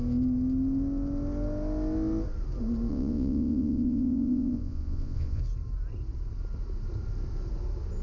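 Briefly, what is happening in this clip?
Car engine heard from inside the cabin, accelerating hard through the gears: the pitch climbs, breaks at each shift and climbs again, in several bursts with lift-offs between them. A few sharp pops come as the throttle closes, the backfiring the driver thinks comes from extra exhaust back pressure and a slightly rich tune.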